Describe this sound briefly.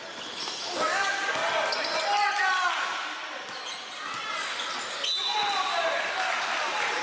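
Basketball dribbling on a gym floor during a game, with players and spectators talking and calling out, echoing in a large hall.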